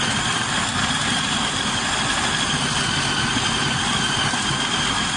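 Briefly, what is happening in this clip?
Plastic clicks and knocks as a food processor's lid is fitted.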